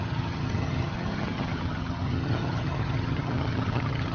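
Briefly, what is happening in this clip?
V-twin chopper motorcycle engine idling steadily.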